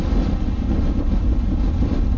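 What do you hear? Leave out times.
Strong wind blowing across the microphone: a loud, steady low rumble with no let-up.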